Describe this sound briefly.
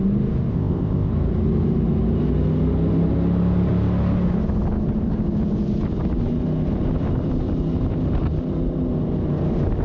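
Twin V8 engines of a 600 hp jet boat running under way at a steady pitch.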